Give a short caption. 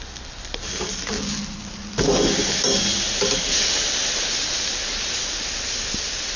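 Ribeye steak sizzling on a wire grill grate over oak wood coals, with scattered crackles from the fire.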